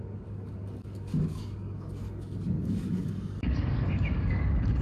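A wooden serving board with gata set down on a cloth-covered table, giving one soft thump about a second in, against quiet room noise with a low hum. Near the end, outdoor ambience takes over, with a low rumble and a few faint bird chirps.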